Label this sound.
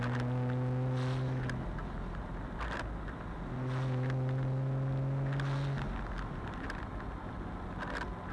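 car engine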